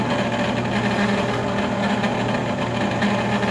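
Cuisinart ICE-30R ice cream maker's electric motor running steadily, turning the frozen bowl as the custard churns. A few sharp knocks come near the end.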